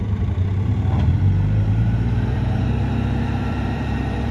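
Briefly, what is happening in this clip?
Hino Dutro dump truck's diesel engine idling.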